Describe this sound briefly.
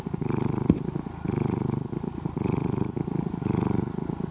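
Domestic cat purring right up against the microphone: a loud, low rumble that pulses steadily with each breath.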